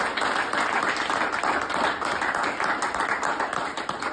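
A room full of people applauding, many hands clapping together, thinning out near the end.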